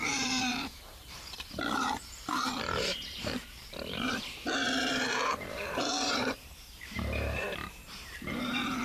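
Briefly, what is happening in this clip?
Wild boar piglets grunting and squealing.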